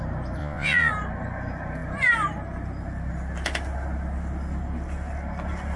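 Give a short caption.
Street cat meowing.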